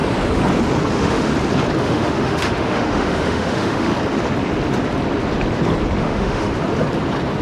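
Sea surf washing against shoreline rocks, a steady rush of water, with wind buffeting the microphone. A single sharp click about two and a half seconds in.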